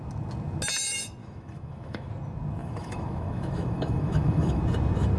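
A metal hand tool clanks down with a brief ringing about a second in, then a low rumble grows steadily louder.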